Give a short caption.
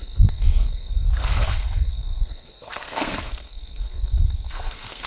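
Someone wading through bog water and dense wetland vegetation beside a canoe.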